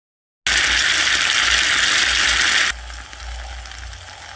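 Oil sizzling with chopped chili and garlic in a miniature pot. It starts suddenly about half a second in, is loud for about two seconds, then drops to a quieter sizzle.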